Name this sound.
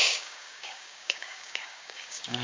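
whisper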